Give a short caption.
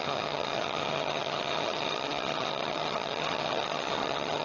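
Lockheed Martin F-35B Lightning II's Pratt & Whitney F135 turbofan idling.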